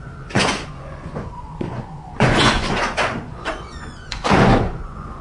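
A room door being handled, opened and shut, with clicks and rattles from the handle and latch. The loudest bang, the door closing, comes about four and a half seconds in.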